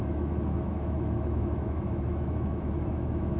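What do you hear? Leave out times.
Steady, loud cabin drone of an Airbus A330-900neo in flight: its Rolls-Royce Trent 7000 engines and rushing airflow, heard from a window seat, with a low, unchanging hum underneath.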